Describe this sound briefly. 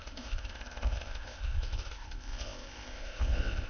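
Enduro dirt bike engine running under load on a rough climb.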